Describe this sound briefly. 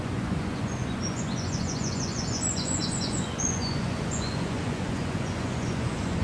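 Steady outdoor background hiss.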